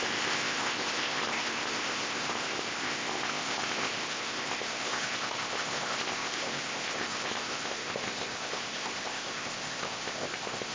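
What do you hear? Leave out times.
Jet airliner cabin noise in flight: a steady, even rushing hiss with scattered faint crackles.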